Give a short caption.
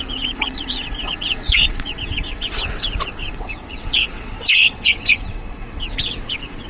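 Young Amrock chicks peeping while they feed.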